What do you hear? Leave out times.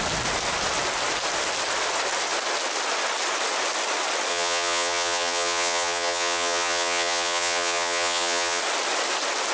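Steady rain falling, an even hiss of drops with no break.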